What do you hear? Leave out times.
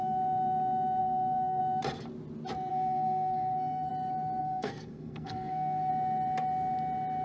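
Vending machine with a grabber-arm delivery system beeping.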